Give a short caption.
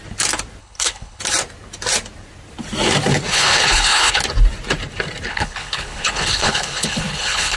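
Patchouli incense sticks being counted out and handled: faint clicks and light taps of the sticks against each other, with a few longer bursts of plastic-bag rustling.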